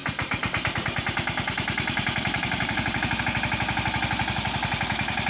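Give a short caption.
Mahindra Yuvraj compact tractor's single-cylinder diesel engine running under load with a rapid, even chugging as the tractor pulls a trailer through deep mud.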